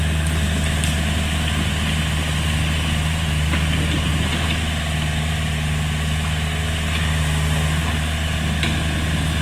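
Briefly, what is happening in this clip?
Hitachi mini excavator's diesel engine running steadily while the machine digs and swings its boom, with a few short sharp knocks.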